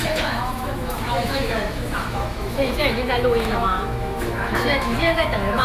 Aly., Ln., Sec., Zhongxiao E. Rd., Taipei City - Ice cream shop
inside the Ice cream shop, Sony PCM D50 + Soundman OKM II